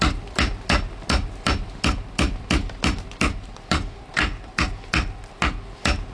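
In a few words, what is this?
hammer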